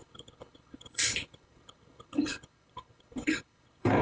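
Kitchen knife pushed down through a chicken's breastbone on a plastic cutting board: four short cutting sounds, about a second apart.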